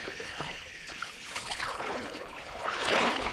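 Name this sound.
water splashing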